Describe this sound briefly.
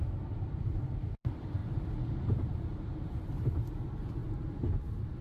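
Steady low road and engine rumble of a car driving on a highway, heard from inside the cabin.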